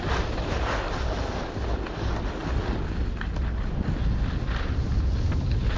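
Wind buffeting the microphone of a skier's camera on a fast downhill run, a heavy low rumble, with the rasp of skis scraping over packed, tracked piste snow that swells every second or so.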